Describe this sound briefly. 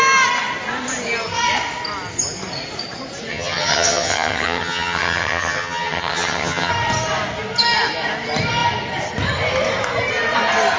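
Basketball game sounds in a reverberant school gym: the ball bouncing on the hardwood court, sneakers squeaking on the floor, and players and spectators calling out.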